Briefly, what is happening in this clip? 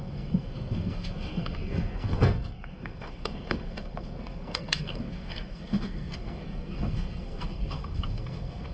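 Toronto TTC streetcar running on its rails.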